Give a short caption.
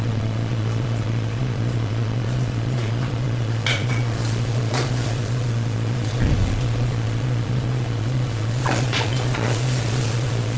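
Steady low hum of a large hydraulic garbage press's pump unit running.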